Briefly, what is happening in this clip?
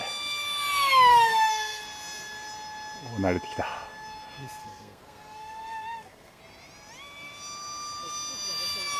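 FunJet RC flying wing's 2600KV brushless motor with a 6.5×5.5 pusher propeller, running at high power throughout.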